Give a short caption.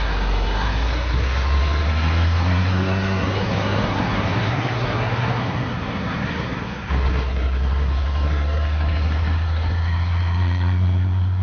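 Ursus 1201 tractor's six-cylinder diesel engine running hard as the tractor pulls away under load.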